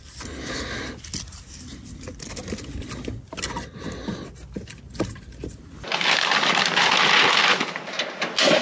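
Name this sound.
paper crumpling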